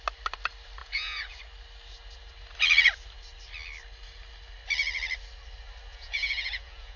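Northern royal albatross calling: a series of five short, high calls about a second and a half apart, the loudest about two and a half seconds in.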